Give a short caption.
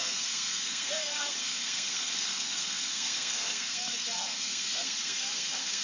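BR Standard Class 4 steam locomotive 76079 standing with steam hissing steadily, with faint voices in the background.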